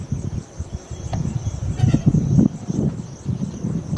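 Insects chirping in a steady, high, pulsing trill over irregular low muffled rumbling. A single sharp click sounds near the end.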